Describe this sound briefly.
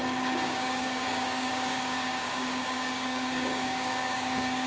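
Steady machinery hum from a ship's deck machinery: a low drone with several fixed higher tones over an even noise, with no chain rattle or clanking.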